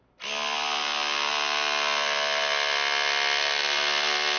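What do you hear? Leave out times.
Ryobi P222 brushed cordless SDS rotary hammer in hammer-only mode, run at full power, its domed bit hammering against a steel test fixture in a rapid, steady buzz.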